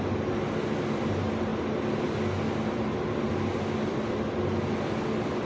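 A running air conditioner: a steady rush of air with a low, even hum.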